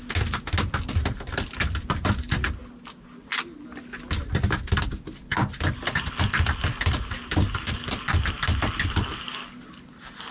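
Fishing reel being handled and wound: a string of irregular sharp clicks and light knocks over low thumps, which die away near the end.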